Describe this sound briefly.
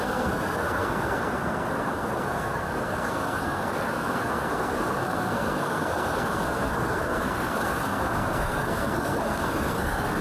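River whitewater rapids rushing loudly and steadily around a kayak, heard close up from the boat.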